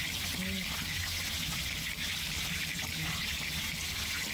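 Diced tomatoes sizzling steadily in hot oil in a metal wok, over a low steady hum.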